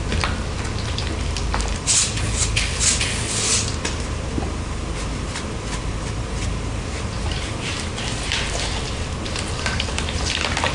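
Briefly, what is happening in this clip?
A spatula stirring a thick, wet chili-paste sauce in a stainless steel mixing bowl: repeated wet scraping and squishing strokes with occasional sharp clicks against the metal.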